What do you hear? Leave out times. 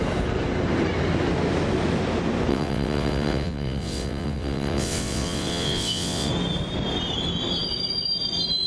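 New Jersey Transit commuter train running along a station platform: a steady low drone and wheel-on-rail noise.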